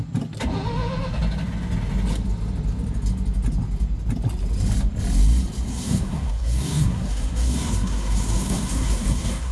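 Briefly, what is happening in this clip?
1971 Mazda Cosmo Sport's twin-rotor Wankel rotary engine running.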